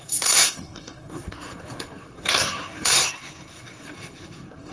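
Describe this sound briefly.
Tableware clinking and clattering: four sharp knocks of cutlery against dishes.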